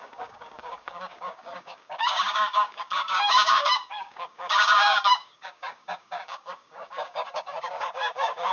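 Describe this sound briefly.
A flock of white domestic geese honking and cackling without pause, many calls overlapping.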